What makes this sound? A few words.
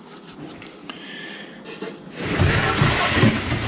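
drawer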